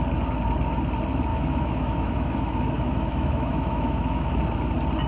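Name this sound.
hum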